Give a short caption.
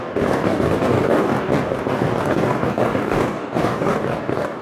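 Fireworks going off in a dense, continuous crackle of rapid bangs and firecracker reports.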